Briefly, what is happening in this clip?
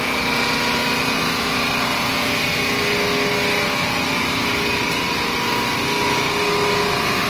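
GMK RECO130 dry wire chopper, a scrap-wire granulator with built-in density separator, running steadily while processing wire: a continuous loud machine drone with several steady tones over a broad rushing noise.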